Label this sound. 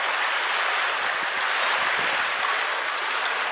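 rushing water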